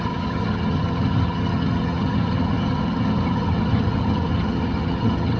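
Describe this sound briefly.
Pietenpol Air Camper's Corvair-based air-cooled flat-six engine and propeller at takeoff power, on the takeoff roll and climb-out.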